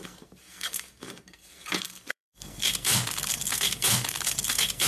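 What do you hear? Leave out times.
Slime being squeezed, pressed and pulled apart by hand, with irregular sticky crackles and squelches.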